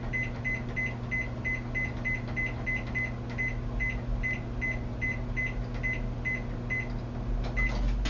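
Electric oven's control panel beeping in a quick run of short high beeps, about three a second at uneven gaps, as its temperature and time (180 degrees, about 30 minutes) are being set. The run stops about six and a half seconds in, one more beep follows, then a few clicks; a steady low hum lies underneath.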